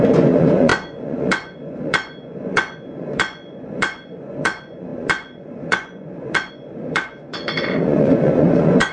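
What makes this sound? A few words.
hammer on anvil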